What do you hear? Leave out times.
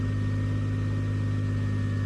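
Diesel engines of a tractor backhoe and a mini excavator running steadily: a constant engine hum with a low, even throb.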